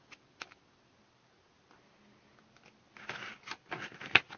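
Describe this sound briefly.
A glossy paper guide's page being turned by hand: a few faint clicks.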